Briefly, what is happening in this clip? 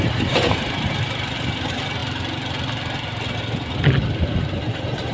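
Engine hum and road noise of a moving vehicle, heard from on board: a steady low drone under a rushing noise, with a few short knocks and rattles from bumps in the road.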